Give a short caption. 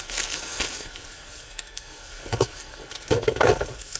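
Plastic packaging crinkling as a new metal tripod is pulled out of its bag.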